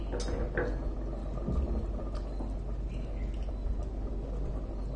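Ladle stirring a wet mix of rice and coconut milk in a pressure cooker pot: soft liquid sloshing with a few light clinks, the sharpest clink about half a second in.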